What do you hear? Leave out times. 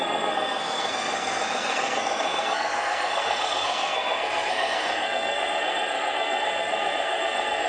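1/14-scale RC construction machine running, a steady mechanical drone.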